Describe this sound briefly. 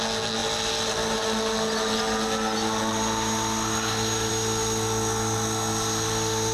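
Gartt 450L DFC electric radio-controlled helicopter flying.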